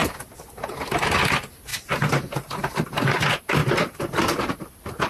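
Phillips screwdriver with an extension bar turning out screws from the plastic underside of a bread machine: irregular short scrapes and clicks of the bit in the screw heads and against the plastic casing.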